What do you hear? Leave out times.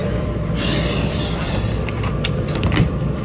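A few scattered light clicks and taps of small objects being handled on a desk.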